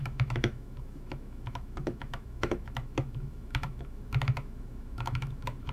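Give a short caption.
Typing on a Tofu60 mechanical keyboard with stock Drop Holy Panda tactile switches, a brass plate, plate and PCB foam, an acrylic case and MT3 keycaps: quick runs of keystrokes in bursts with short pauses between them.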